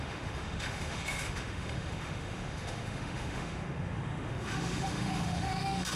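Steady low mechanical rumble, with a few faint clicks.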